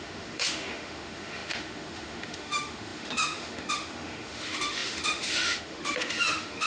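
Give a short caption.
Metal spoon scraping soft-frozen ice cream out of an ice cream maker's freezer bowl, giving runs of short squeaks with pauses between scoops.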